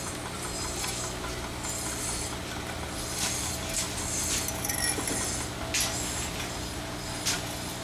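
Several short, sharp metallic clinks of steel on steel, heard over a steady low machine hum on a construction site where reinforcing-bar cages are being assembled.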